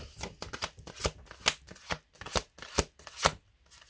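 A deck of tarot cards being shuffled by hand: a rapid run of papery clicks and slaps, the loudest coming about twice a second.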